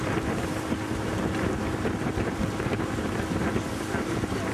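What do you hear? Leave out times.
A boat's motor running steadily with an even low hum, with wind noise on the microphone.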